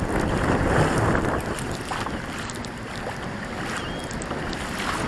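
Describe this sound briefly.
Wind buffeting the microphone in gusts, with choppy water splashing against the hull of a Hobie Pro Angler kayak as it is pedalled through rough water.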